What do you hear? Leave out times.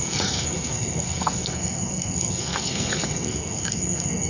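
Crickets chirping in a steady high, pulsing trill.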